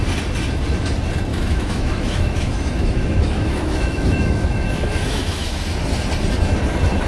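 Freight train of coal hopper cars rolling past at steady speed: a continuous rumble of steel wheels on rail, with a thin steady wheel squeal and faint clicks of wheels over rail joints.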